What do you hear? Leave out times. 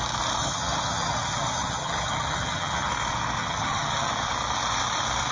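A pack of racing go-kart engines running hard around a dirt oval as one continuous buzzing drone, heard as a video played back through a phone's speaker. It grows somewhat louder over the last part.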